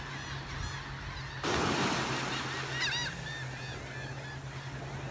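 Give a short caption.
Many seabirds calling over one another, short rising-and-falling cries repeating throughout.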